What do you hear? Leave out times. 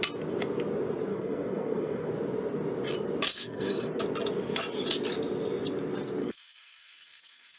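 Pieces of thin copper sheet clinking and scraping against a steel blade and each other as they are handled, with a few sharp clinks scattered over a steady low hum.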